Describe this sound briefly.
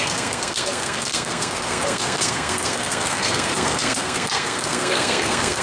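Steady rain falling on a pool and a wet tiled patio, with many sharp close ticks of drops through the steady hiss.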